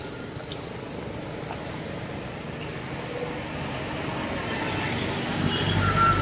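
Night street traffic: a motor vehicle's engine draws closer and grows louder toward the end, over a steady background of city noise.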